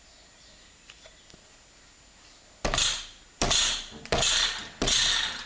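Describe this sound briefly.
A hand slapping into a thick cornstarch-and-water mix (oobleck) in a plastic bowl, the mix going firm under each blow.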